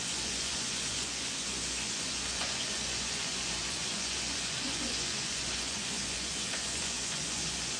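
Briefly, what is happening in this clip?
Fish fillets pan-frying in oil, a steady sizzle, with a few light clicks of metal tongs in the pan as pieces are turned and lifted.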